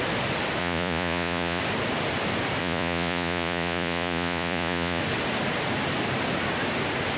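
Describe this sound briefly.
A broad, multi-tiered waterfall cascading down rock ledges: a steady, loud rush of falling water.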